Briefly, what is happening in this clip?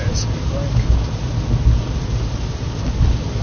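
Cabin noise of a car driving on a wet road: a steady low rumble with the hiss of tyres on wet pavement and rain on the windshield.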